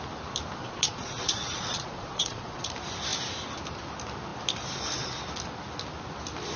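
A Survival and Cross jump rope ticking against a flagstone patio on each turn, about two light clicks a second in a steady rhythm.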